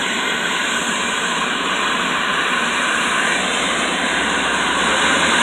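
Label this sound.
helicopter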